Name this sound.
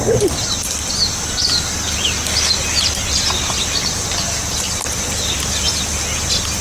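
animal calls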